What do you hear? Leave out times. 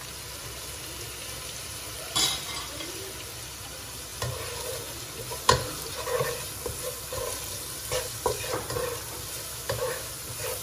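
Wooden spatula stirring and scraping spices and vegetables around a frying pan, in many short irregular strokes over a steady sizzle of frying, with a few sharper knocks early on.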